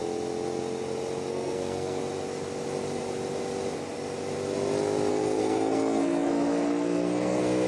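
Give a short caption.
KTM 990 SMR V-twin motorcycle with a Leo Vince exhaust, heard from the rider's seat.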